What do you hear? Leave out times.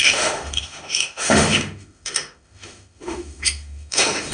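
Pliers clicking and scraping on a metal nut as it is turned on a toilet floor bolt: short, irregular metal clicks.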